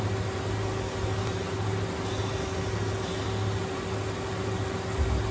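Steady machinery hum from an automated machining cell, with a constant mid-pitched tone over a low, uneven rumble. A short low thump comes near the end.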